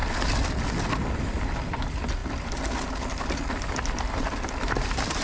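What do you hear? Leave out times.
Cannondale Scalpel Carbon 2 mountain bike ridden fast down a dirt trail: its tyres rolling over gravel and the bike rattling, under steady wind rumble on the action camera's microphone.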